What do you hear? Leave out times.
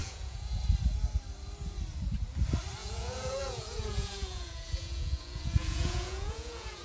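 Whine of a Hubsan X4 H107L micro quadcopter's small electric motors and propellers as it flies, the pitch rising and falling with throttle. A heavy low rumble of wind on the microphone lies under it.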